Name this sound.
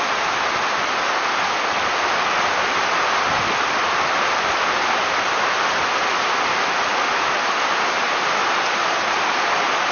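rushing noise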